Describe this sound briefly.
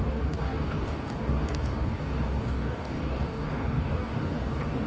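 A few light clicks from a plastic speed-sensor wiring plug being handled as a wire terminal is pushed into it, over a steady low background rumble.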